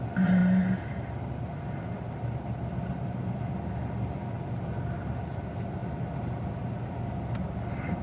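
Steady low hum inside a parked car's cabin: the car idling with its air conditioner running.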